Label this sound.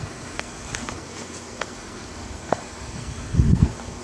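footsteps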